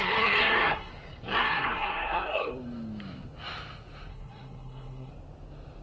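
Cat hissing, then a drawn-out yowl that falls steadily in pitch, both slowed and deepened by slow-motion playback as the cats clash over food.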